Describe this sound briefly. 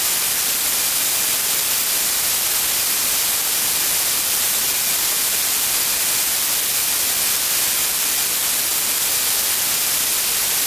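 Loud, steady static hiss like white noise, strongest in the high end and unchanging. It is the sound of corrupted, garbled data in the recording.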